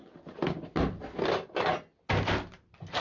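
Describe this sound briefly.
A metal candy tin is handled: several knocks and clacks as the lid and tin bump together.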